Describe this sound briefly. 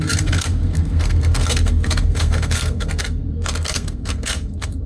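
QiYi MP magnetic 3x3 speedcube, its magnets set fairly heavy, turned at speed through a solve: rapid runs of plastic clicking and clacking as the layers snap into place, in bursts with short pauses between.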